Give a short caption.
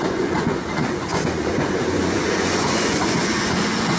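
Northern multiple-unit passenger train passing through a level crossing.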